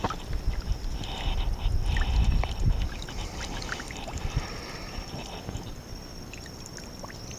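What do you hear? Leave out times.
Water dripping and trickling off a bundle of corn cobs hauled up out of the water on a rope, with small handling knocks and rubbing.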